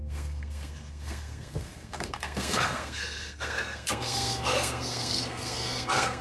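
A wounded man panting and gasping in pain, his breaths coming in rough surges, with a few sharp clicks and rustles among them.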